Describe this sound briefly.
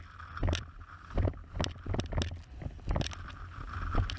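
Wind buffeting the microphone of a board-mounted camera as a windsurf wave board planes over choppy sea, with water rushing and spraying under the hull and many short slaps as the board hits the chop.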